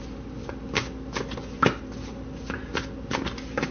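A tarot deck being shuffled by hand, packets of cards slapping and sliding against each other in irregular soft clicks, a few a second.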